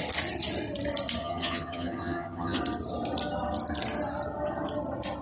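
A hand squishing chicken pieces through thick gram-flour batter in a bowl: faint wet squelching with scattered small clicks, one sharper click about four and a half seconds in.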